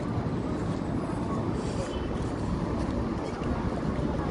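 Steady road traffic noise from cars driving by on a city street.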